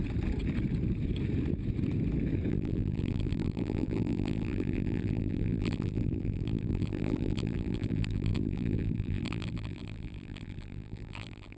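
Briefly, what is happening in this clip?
Mountain bike riding over a rough, snowy forest trail: a steady low rumble from the tyres and frame with scattered rattles and knocks.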